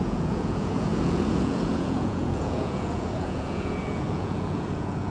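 Road traffic on a busy city street: motorbikes and cars passing, a steady rumble of engines and tyres.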